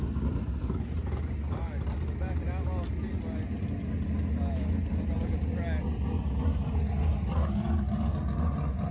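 Dirt-track race car engine running in the pits, a steady loud low rumble, with people's voices faint above it.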